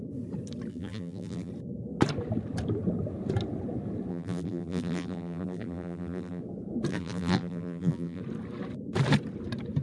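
Hawksbill sea turtle biting and tearing at coral underwater: irregular crunching cracks, a dozen or so spread unevenly, over a steady low underwater rumble.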